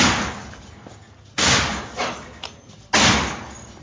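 Heavy blows of a long-handled demolition tool striking concrete: three loud ringing strikes about a second and a half apart, with a couple of lighter knocks between them.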